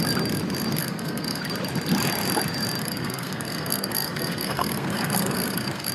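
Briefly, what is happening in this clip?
Water rushing and slapping along a kayak hull as it moves through choppy waves under its electric trolling motor.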